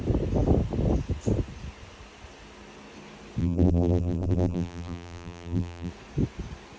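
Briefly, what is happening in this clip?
Baby monkey sucking milk from a baby bottle: two bouts of rapid, muffled low sucking sounds.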